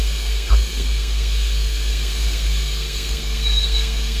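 Automatic car wash running: a steady hiss of water spray over a deep rumble, with a single short knock under a second in.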